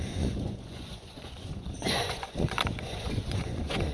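Mountain bike riding over a rocky dirt trail: wind on the camera microphone and a steady rumble, with clatter and knocks from about halfway through as the bike goes over rough ground.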